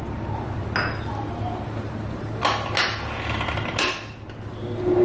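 A few sharp metal clinks against a stainless steel stand-mixer bowl. About four and a half seconds in, the stand mixer's motor starts and speeds up with a rising whine as its wire whisk beats egg whites and sugar toward soft peaks.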